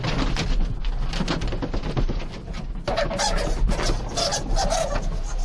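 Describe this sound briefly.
Bats squeaking, among loud rustling and handling noise from someone moving about.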